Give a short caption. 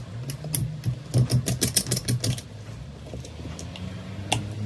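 Flat metal scraper working on a turbocharger's center cartridge and compressor wheel.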